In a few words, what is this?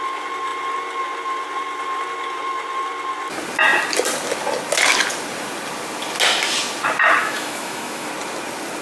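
stand mixer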